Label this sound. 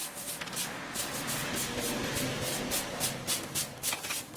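broom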